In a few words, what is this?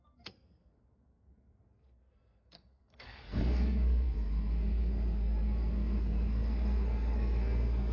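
truck engine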